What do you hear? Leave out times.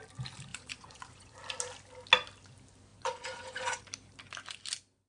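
Clams in their shells clinking and a spatula scraping a frying pan, in short irregular bursts, as clams, tomatoes and broth are spooned out onto fish in a ceramic baking dish, with small wet splashes.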